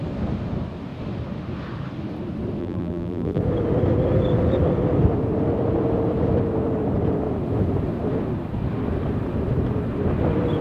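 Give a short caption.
Jet airliner on its landing approach.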